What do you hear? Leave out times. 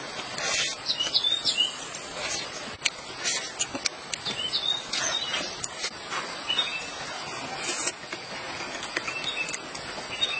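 Small birds chirping in short, scattered calls, over a background of sharp crunchy crackles from biting and chewing grilled food.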